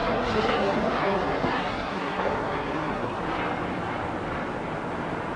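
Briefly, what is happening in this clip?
Steady distant engine rumble, slowly fading.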